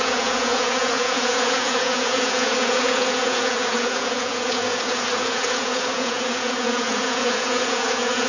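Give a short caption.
Honeybees buzzing on the comb: a steady, many-voiced hum.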